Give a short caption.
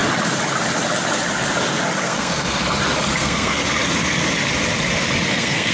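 Steady rushing noise of floodwater draining away through an opened drain cover in a flooded road.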